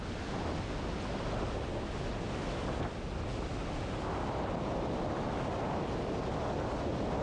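Ocean surf washing and breaking among shoreline rocks, a steady rush, with wind buffeting the microphone as a low rumble underneath.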